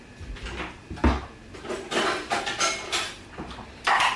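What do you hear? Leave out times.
Kitchen clatter of dishes, utensils and cupboard doors being handled.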